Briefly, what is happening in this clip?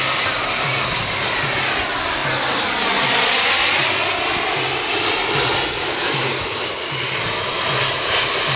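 Small turbine engine of a radio-controlled model jet running with a steady high whine as the jet flies over the field.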